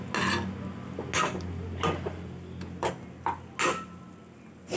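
Metal spatula clinking and scraping against a kadai as greens are stirred, about seven irregular knocks.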